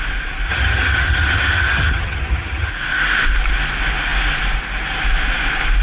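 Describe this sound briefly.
Mountain bike descending a rough dirt singletrack, heard from a helmet-mounted camera: wind rumbling on the microphone, sharp knocks as the bike hits bumps, and a high buzz that comes and goes in waves.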